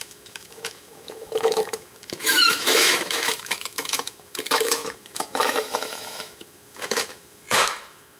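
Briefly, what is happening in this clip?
A person drinking in gulps from a large paper soda cup with the lid off.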